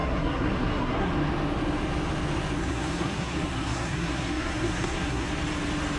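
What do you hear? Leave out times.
Steady, loud machinery drone of a ship's engine room.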